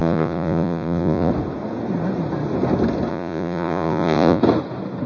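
Steady rain and road noise inside a moving car, broken about four and a half seconds in by the sudden loud crack of a lightning strike very close by.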